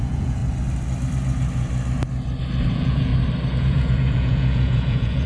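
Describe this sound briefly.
New Holland 8080 combine harvester running close by as it cuts wheat: a steady engine drone under a dense, hissing noise.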